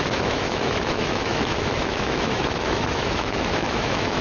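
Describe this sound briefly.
Rain falling steadily, an even hiss of many drops that holds at the same level throughout.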